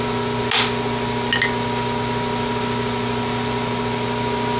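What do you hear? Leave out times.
Bridgeport milling machine's spindle motor coming up to speed and running steadily.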